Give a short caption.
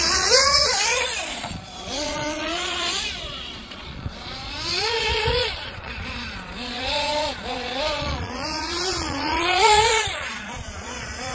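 Xray XB8 1/8-scale buggy's small two-stroke nitro methanol engine revving up and down as the car is driven in laps.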